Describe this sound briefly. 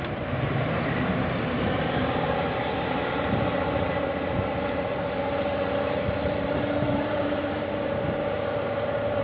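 Engine and road noise from riding close behind a coach bus in traffic.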